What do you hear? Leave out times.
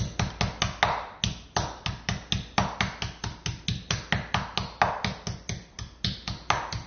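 Metal meat mallet pounding a boneless pork chop flat on a bamboo cutting board.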